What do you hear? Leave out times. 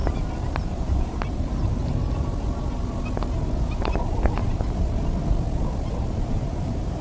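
A steady low rumble, with faint small clicks and rustles scattered through it as hands handle a fish in a mesh net to work the hook free.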